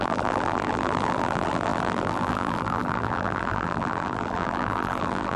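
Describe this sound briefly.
Road traffic.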